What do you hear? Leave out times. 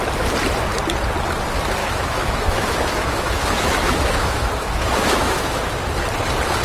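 Steady hiss of dental suction and water spray during tartar scaling, with a few faint clicks.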